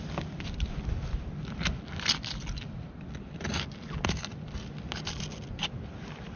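Digging and rummaging through soil packed with broken bottle glass and small metal bits: irregular clinks, crackles and scrapes, the loudest a little after two seconds in.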